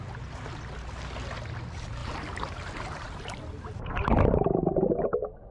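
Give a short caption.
Wind and sea noise on an action camera's microphone at the water's surface.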